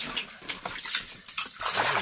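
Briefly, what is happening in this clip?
Irregular crackling and rustling with many scattered clicks, from handling an ice-fishing rod and reel while fighting a fish.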